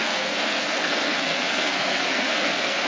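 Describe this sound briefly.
Waterfall and stream water rushing steadily.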